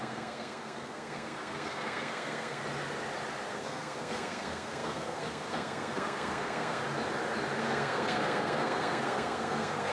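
Steady background noise with a faint low hum, swelling slightly toward the end, and one short click about eight seconds in.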